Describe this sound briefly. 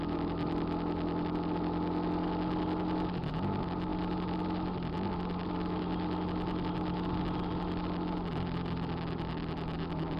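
Motorcycle engine running steadily at cruising speed, its note dipping and shifting pitch a few times as the throttle changes, over a constant rush of wind and road noise.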